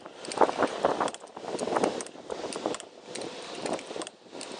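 Torque wrench ratcheting on wheel lug nuts in repeated strokes about once a second, each a run of metal clicks.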